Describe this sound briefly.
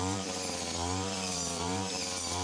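Engine-driven brush cutter running at work in undergrowth.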